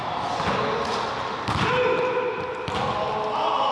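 A basketball bouncing a few times on a hardwood gym floor, the knocks spaced irregularly, with people's voices in the gym.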